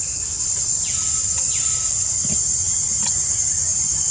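Forest insects droning in a continuous high-pitched buzz, with a few faint chirps over it and a low rumble underneath.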